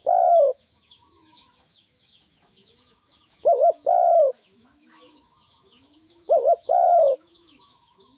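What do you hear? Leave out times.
Spotted dove cooing at close range.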